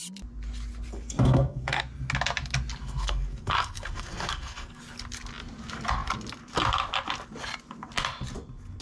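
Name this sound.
electric screwdriver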